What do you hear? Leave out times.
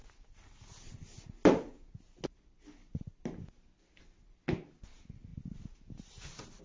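Footsteps and handling noise of someone walking through a house while carrying the camera.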